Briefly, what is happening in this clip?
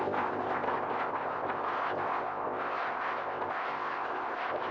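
Strong mountain wind buffeting the microphone.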